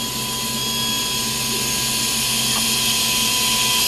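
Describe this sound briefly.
ShopBot PRT CNC router spindle running with its bit cutting into plywood: a steady high whine with a hissing cutting noise that grows gradually louder.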